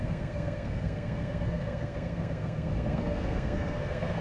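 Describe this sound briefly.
Outboard motor of a small fishing boat running steadily at low speed: an even engine drone with no change in pitch.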